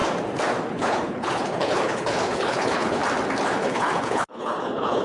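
Audience clapping together in a steady rhythm, about three claps a second, stopping abruptly a little over four seconds in.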